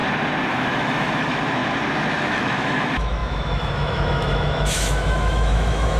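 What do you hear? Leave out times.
Diesel locomotives idling in an engine yard, a steady drone without much bass.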